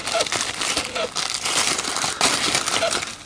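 Clear plastic packaging bag crinkling and rustling in the hands as it is opened and a small key ring is pulled out, dying down near the end.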